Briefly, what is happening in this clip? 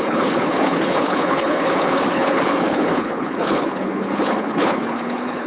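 Car engine running and road noise heard from inside the cabin while driving.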